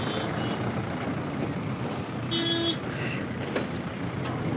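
Steady outdoor background noise with two short, high-pitched toots, one right at the start and one about two and a half seconds in.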